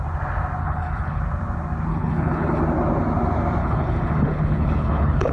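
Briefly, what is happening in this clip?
Diesel semi truck passing on the road, its low engine rumble growing louder.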